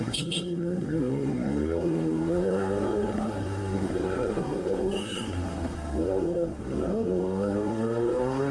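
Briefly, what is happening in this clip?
Motorcycle engine heard from the rider's seat, revving up and dropping back again and again as the rider accelerates, shifts and eases off at low speed.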